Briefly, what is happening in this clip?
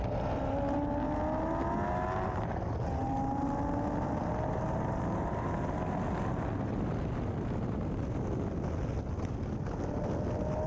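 Onboard sound of a vehicle at track speed: engine note climbing in pitch and dropping back several times as it accelerates through the gears.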